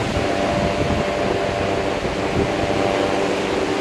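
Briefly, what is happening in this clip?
Helicopter flying by.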